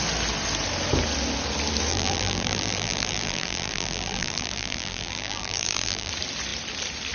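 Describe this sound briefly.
Citroën Jumper van driving past on a wet road.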